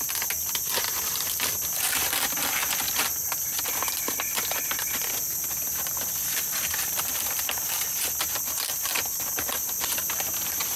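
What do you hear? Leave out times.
A steady, high-pitched insect chorus of tropical forest.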